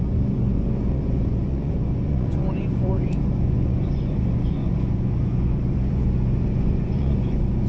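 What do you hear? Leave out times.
A steady low engine hum runs without a break, with faint voices in the background.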